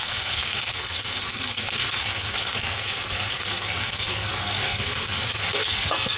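Chopped onions sizzling steadily in hot oil in a steel kadhai. Near the end there are a few sharp knocks as more onion is tipped in from a steel bowl.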